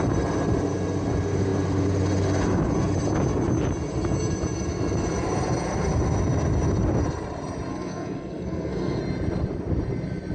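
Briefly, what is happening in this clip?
Alouette III helicopter flying low and close, its Turbomeca Artouste turboshaft whining steadily over the rotor's chop.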